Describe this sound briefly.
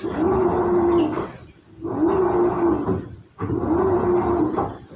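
Samsung washing machine on its wash cycle: the drum turns in short strokes, each carrying a steady motor whine and the sloshing of water and laundry.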